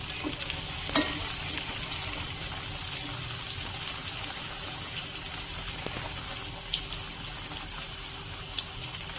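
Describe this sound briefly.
Chicken-filled wontons deep-frying in hot oil in an aluminium wok: a steady sizzle dotted with crackling pops, and a few sharper clicks.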